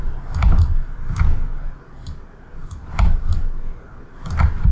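Scattered clicks of a computer mouse: a handful of short, sharp clicks at irregular intervals, some coming in quick pairs.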